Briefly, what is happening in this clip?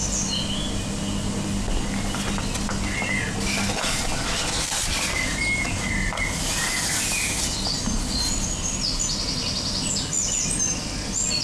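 Small songbirds outside chirping and giving short, fast trills again and again.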